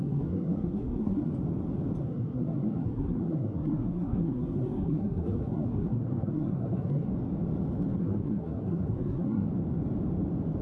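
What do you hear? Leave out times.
Cabin noise of an Airbus A330-343's Rolls-Royce Trent 700 turbofans at takeoff thrust: a steady, loud roar through the takeoff roll and liftoff.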